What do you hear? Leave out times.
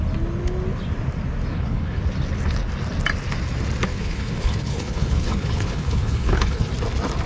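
Food sizzling in a metal frying pan over an open wood fire.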